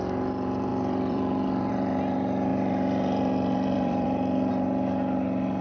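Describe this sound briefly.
Straight-piped jet boat engine running at steady high revs on a flyby.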